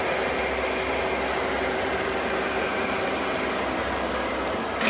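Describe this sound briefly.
Workshop machinery running steadily, with faint humming tones that change pitch now and then. A few sharp metal knocks stand out.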